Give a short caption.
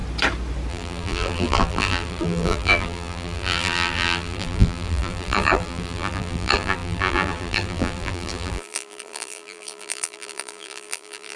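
A spoon clinking and scraping against a glass food container while matcha powder is stirred into Greek yogurt.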